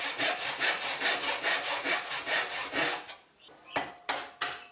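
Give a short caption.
Brass-backed backsaw cutting a series of crosscut kerfs in a white oak board, in quick back-and-forth strokes.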